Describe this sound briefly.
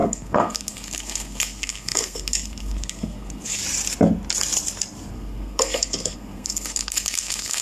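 Plastic and paper soap wrappers being crinkled and torn open by hand.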